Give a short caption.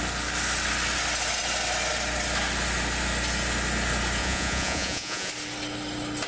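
Delta weigher bagging line running: a vibrating tray and feeder bowl rattling small metal parts along.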